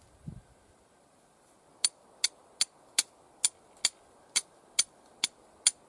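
Flint and steel: a steel striker hit against a flint ten times in a quick, even rhythm, each strike a short, sharp, high click, to throw sparks for lighting a fire.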